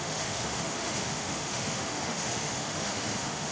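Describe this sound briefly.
Wet-wipe packaging line running steadily: conveyor belts carry packs through a checkweigher amid continuous machine noise with a high hiss and a faint, fast, even rhythm.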